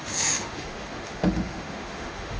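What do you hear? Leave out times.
Steady hiss of rain falling.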